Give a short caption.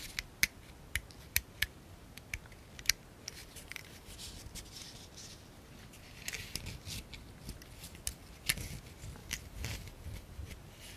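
Pinecone scales being scratched and rubbed.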